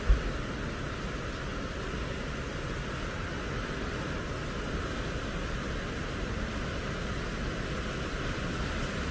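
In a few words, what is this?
background noise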